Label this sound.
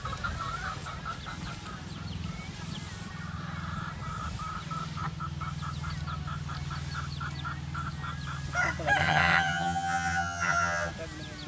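rooster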